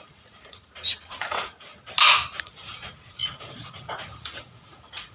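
Light rustles and small knocks of someone moving about and handling things, with one sharp knock about two seconds in.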